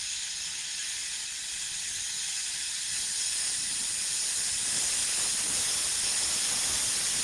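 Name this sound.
steam locomotive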